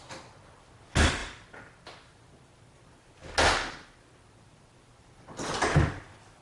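Three sharp knocks, about two and a half seconds apart, the last one preceded by a short scuffing rustle.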